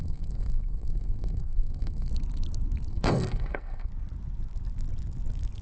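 Wind rumbling on the microphone. About three seconds in comes one sharp crack as a 6.5 Grendel rifle shot reaches the plastic barrel target from 400 yards, followed by a fainter crack about half a second later.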